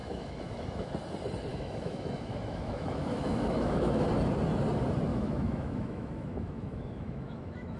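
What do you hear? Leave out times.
An NJ Transit commuter train sounds a short loud horn blast as it approaches.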